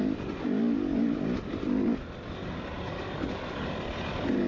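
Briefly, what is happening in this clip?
KTM dirt bike engine under way on a rough trail, revving up and falling back again and again as the throttle is worked.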